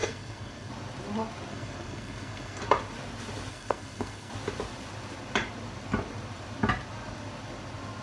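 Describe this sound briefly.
Rice being stir-fried in a stainless-steel pot: a steady sizzle, with a metal spatula scraping and clinking against the pot.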